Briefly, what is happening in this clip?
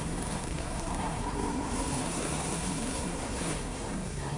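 1987 Porsche 924S's 2.5-litre four-cylinder engine at racing pace, its pitch climbing under acceleration and falling away as the car slows, several times over.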